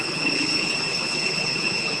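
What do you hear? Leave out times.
Outdoor ambience: a steady high-pitched insect drone, with a low rumble underneath.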